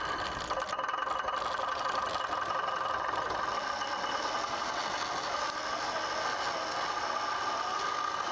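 Scale model tractor driving along with a steady, engine-like running sound.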